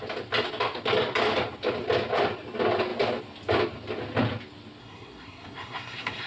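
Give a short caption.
Kitchen utensils handled in a plastic mixing bowl.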